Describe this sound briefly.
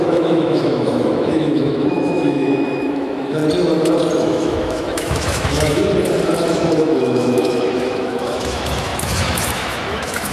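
Indistinct voices echoing in a large sports hall, with scattered knocks and a few faint, brief high beeps.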